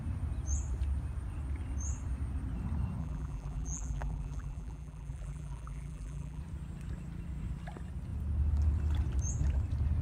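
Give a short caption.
Outdoor pond-side ambience.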